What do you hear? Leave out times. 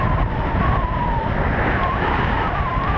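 Wind buffeting a helmet-mounted camera's microphone as a Stealth Bomber electric bike is ridden fast downhill on pavement.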